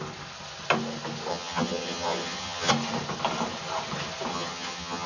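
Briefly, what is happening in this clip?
Thick spice masala sizzling in oil in a non-stick kadai while a wooden spatula stirs and scrapes through it.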